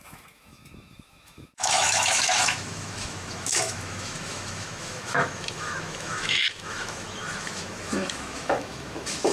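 Kitchen noise: a loud burst of hiss about two seconds in, then a steady hiss with scattered sharp clicks and clinks.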